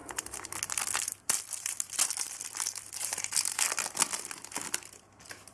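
Foil wrapper of a trading-card packet being torn open and crinkled, a dense crackling rustle that dies down about five seconds in as the cards come out.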